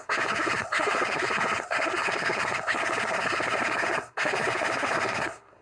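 Airsoft rifle firing on full auto in six rapid bursts, each about half a second to a second and a half long, with short breaks between them. The bursts stop about five seconds in.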